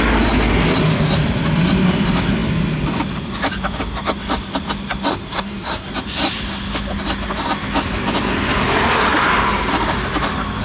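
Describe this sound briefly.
Hand chisel paring and scraping mahogany in a dovetail socket, a run of short scraping clicks.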